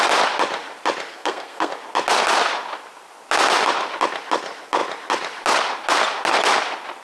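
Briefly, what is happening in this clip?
Aerial fireworks going off in a display.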